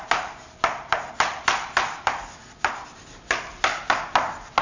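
Chalk writing on a chalkboard: an irregular run of sharp taps and short scrapes, about three a second, as each stroke of the letters goes down.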